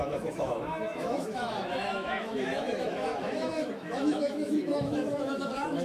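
Several people talking at once nearby, an indistinct chatter of voices.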